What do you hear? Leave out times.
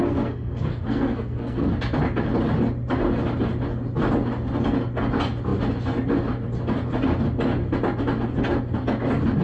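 Maytag washing machine running: a steady low motor hum under irregular knocking and clattering from the drum.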